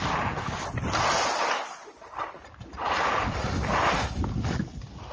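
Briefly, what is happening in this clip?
Wind rushing over the microphone of a camera carried by a moving skier, mixed with skis scraping over packed groomed snow.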